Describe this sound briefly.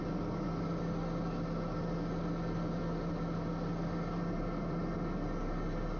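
Steady drone of a Piper M600's single turboprop engine and propeller with rushing air, heard inside the cockpit on final approach.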